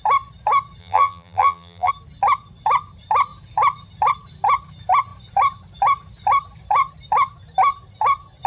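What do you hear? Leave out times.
White-breasted waterhen calling.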